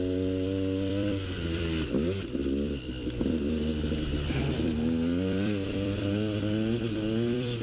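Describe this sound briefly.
2016 KTM 200 XC-W single-cylinder two-stroke dirt bike engine under way, heard close up from the bike. Its pitch climbs and falls again and again as the throttle is worked, with a few brief drops where the throttle is rolled off.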